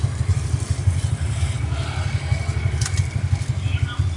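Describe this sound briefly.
A motorbike engine idling close by, a steady low hum, among street traffic. Faint voices, and now and then a short click or rustle of food being packed in plastic bags and banana leaf.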